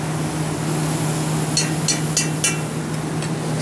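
Four quick metallic clinks, about a third of a second apart, of a utensil striking a steel sauté pan on a gas range, over a steady low mechanical hum.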